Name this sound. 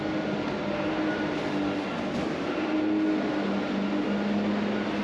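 hum and knocks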